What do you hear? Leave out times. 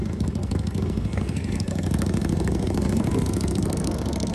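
Motorcycle engine running steadily, with no change in speed.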